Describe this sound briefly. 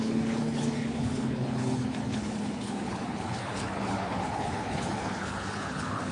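A motor vehicle's engine running steadily on a city street.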